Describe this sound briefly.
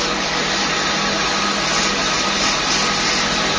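Wood lathe running while a hand-held chisel cuts the spinning wooden blank.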